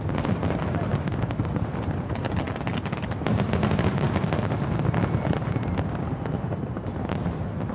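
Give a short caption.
Aerial fireworks bursting continuously: a dense run of sharp bangs and crackles over a steady low rumble.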